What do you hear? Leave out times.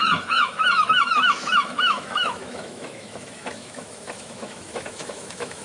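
Narrow-gauge steam tank locomotive No. 759 coming in slowly, its steam hissing, with scattered clanks and knocks from the running gear and rails.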